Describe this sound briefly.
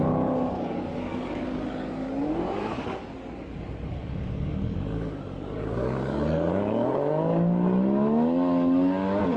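Sports car engines accelerating hard away, the pitch climbing through the gears with a sharp drop at an upshift.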